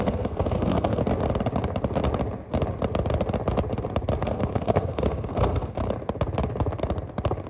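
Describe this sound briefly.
Fireworks going off.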